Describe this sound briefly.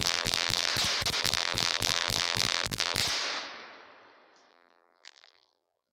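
Hi-Point 995TS 9mm semi-automatic carbine firing.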